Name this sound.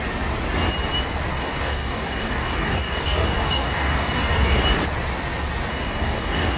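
ambient noise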